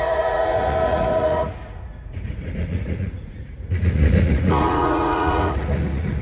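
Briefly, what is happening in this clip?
Freight locomotive air horn sounding four blasts, the first and third longer than the others, over the rumble and wheel clatter of the passing freight train.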